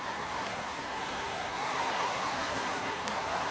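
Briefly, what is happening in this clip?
Steady hum of road traffic.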